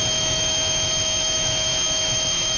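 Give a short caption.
Onboard sound of a 64 mm electric ducted fan (GWS fan unit with a brushless motor) whining in flight, with air rushing over the airframe.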